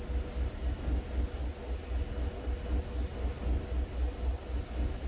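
Large passenger ferry's diesel engines running under way, heard on board as a regular low throb with a steady hum.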